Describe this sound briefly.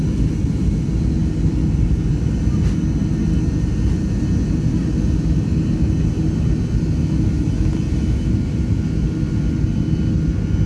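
Boeing 737-800's CFM56-7B turbofan engines heard from inside the cabin, spooling up to takeoff power.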